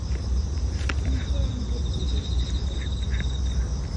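Steady high insect chirring from crickets or similar insects, under the faint, intermittent smacking of a cat chewing and lapping wet food. One sharp click about a second in.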